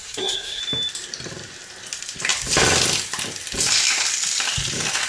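Chicken sausages sizzling faintly in a lightly oiled frying pan over lowered heat. In the second half come a few soft knocks and fresh sizzles as more raw sausages are laid into the pan.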